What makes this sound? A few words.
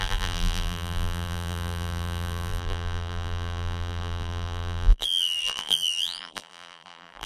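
engine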